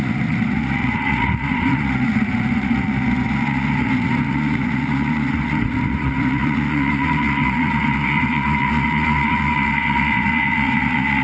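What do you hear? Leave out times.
Tricopter's electric motors and propellers buzzing steadily, heard from the camera on board.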